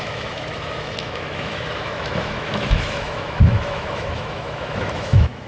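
Melted butter sizzling and bubbling in a hot frying pan as cream is poured into it, with a few dull thumps about three seconds in, again half a second later, and near the end, where the sizzle drops away suddenly.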